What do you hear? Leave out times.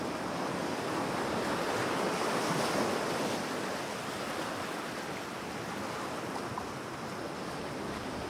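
Ocean surf.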